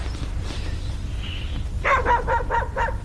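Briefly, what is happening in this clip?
An animal calling in two quick runs of about five short calls each.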